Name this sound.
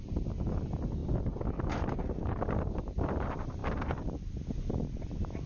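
rooster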